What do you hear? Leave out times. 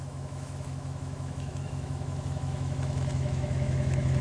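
Pickup truck engine running as the truck pulls up close, a steady hum growing louder.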